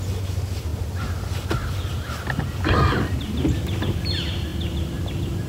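A short bird call about two and a half seconds in, with a few fainter calls around it, over a low steady hum.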